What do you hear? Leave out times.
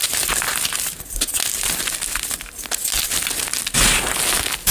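Blocks of dyed gym chalk crushed and crumbled by hand into powder, sped up: a dense, irregular run of dry crackles and crunches over soft powdery rubbing.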